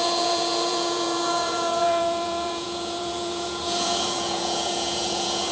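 Router in a SawStop router table running with a steady high hum, fitted with a round-over bit taking a shallow pass on the corners of a wooden box. The noise of the bit cutting wood joins in about three and a half seconds in.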